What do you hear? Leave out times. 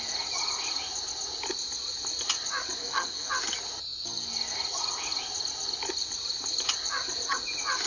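A steady, high-pitched insect chorus, with short runs of three or four repeated calls from another animal several times, and a few sharp clicks.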